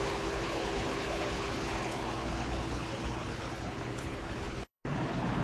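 Pedestal fan running: a steady rush of air with a low motor hum. It breaks off suddenly about four and a half seconds in, and a different steady noise follows.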